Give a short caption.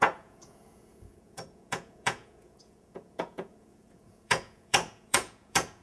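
Hammer driving nails through a wooden 2x4 sill plate into the studs of a wall frame.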